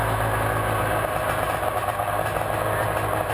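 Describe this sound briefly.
A 1996 Sea-Doo GSX 800 two-stroke twin-cylinder engine is running steadily at idle.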